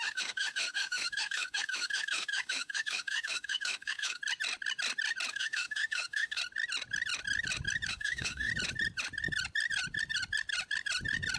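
Wooden bow drill squeaking rhythmically as the bow is sawed back and forth and the spindle spins against the wood, a wavering high squeal several times a second. Low rumbles join in from about six and a half seconds in.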